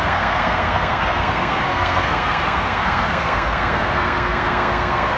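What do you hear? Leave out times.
Jet engines of a McDonnell Douglas MD-11 freighter running at taxi power: a steady hum and whine over a broad rush.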